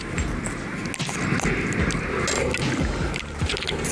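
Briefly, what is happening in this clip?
Scattered sharp knocks and clicks as a landing net and fishing rod are handled against a metal railing with chain-link fencing, over a steady background hiss.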